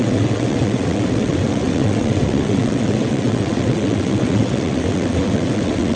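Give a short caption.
Steady rush of water from a small waterfall and rapids pouring into a river pool, an even noise that does not change.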